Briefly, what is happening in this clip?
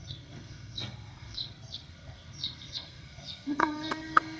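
Birds cheeping.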